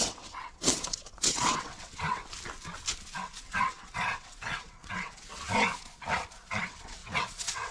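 Two dogs playing together, giving short repeated barks and yips, two or three a second, with rustling and scuffling in dry leaves.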